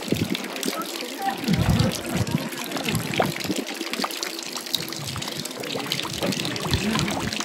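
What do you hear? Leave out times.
Running water trickling and splashing continuously, fairly faint.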